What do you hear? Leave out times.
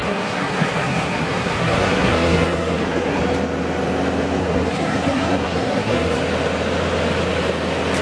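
Kubota compact track loader's diesel engine running steadily under load while the grapple works.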